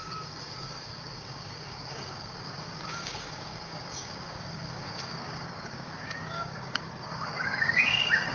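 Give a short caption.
Forest ambience: a steady, high-pitched insect drone.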